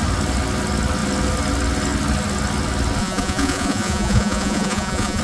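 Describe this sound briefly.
Pressure washer with a small gas engine running steadily while its wand sprays water onto a rug, a constant engine drone under a steady hiss of spray.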